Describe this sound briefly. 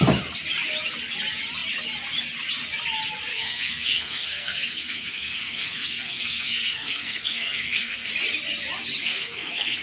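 Many caged birds chirping at once.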